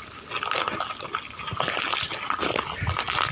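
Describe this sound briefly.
A steady high-pitched insect trill, like a cricket's, held without a break, with irregular footsteps and small clicks as people walk along a bush track.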